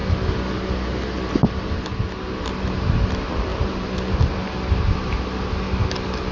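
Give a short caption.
Steady electric fan hum.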